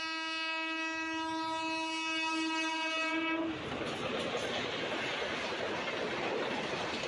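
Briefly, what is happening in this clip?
Rajdhani Express electric locomotive sounding one long, steady horn blast as it approaches.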